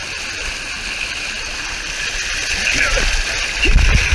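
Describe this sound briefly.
Water rushing and sloshing along a plastic water slide as a rider slides down it, close to the microphone.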